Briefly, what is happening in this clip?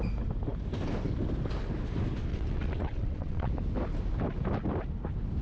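Wind buffeting a GoPro microphone over the steady rumble of a summer bobsled running down its track, with frequent short rattles and clacks from the sled.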